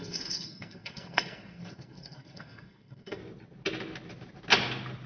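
A bunch of keys jangling and a key scraping and clicking in a metal apartment-door lock as it is tried, with a sharp click about four and a half seconds in.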